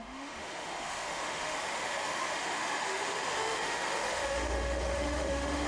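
A 3 hp three-phase electric motor, wired in delta and fed by a variable frequency drive, starting with a click and speeding up as the drive ramps its output toward 50 Hz. It gives a rising whine that grows steadily louder, with a deeper hum coming in about halfway through.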